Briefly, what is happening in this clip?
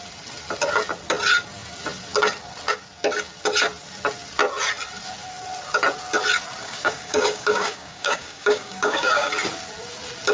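Metal spatula scraping and clacking against a small frying pan as sliced okra is stir-fried, with a steady sizzle underneath.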